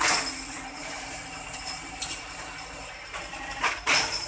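Tow-truck diesel engines running steadily at idle during a winch recovery, with two short loud bursts of noise, one just after the start and one near the end.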